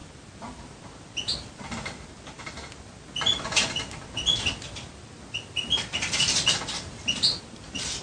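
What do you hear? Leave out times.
A small finch pecking at berries in a glass bowl: irregular light clicks and taps of its beak on the berries and the glass, coming in quicker clusters now and then, with short high chirps in between.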